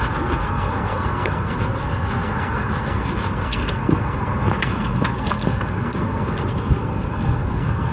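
Spinning fishing reel cranked steadily as a perch is reeled in: a dry rubbing whir with fast faint clicks, and a few sharper ticks about halfway through, over a steady low rumble.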